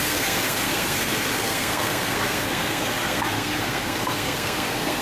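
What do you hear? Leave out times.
Hot sugar water hissing and sizzling as it hits semolina roasted in ghee in the pan, the first stage of turning the roasted suji into halwa, while it is stirred. A steady hiss runs throughout, with a few light clicks.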